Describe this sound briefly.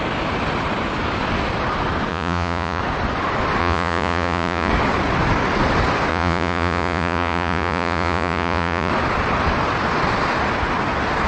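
Steady ocean surf washing onto a sandy beach, mixed with wind noise on the microphone.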